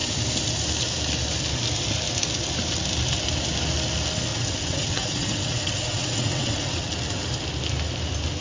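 Oil sizzling steadily under an onion, chilli and tomato tempering in a kadhai on the gas, as soaked poha is tipped in on top. A few sharp taps come near the end.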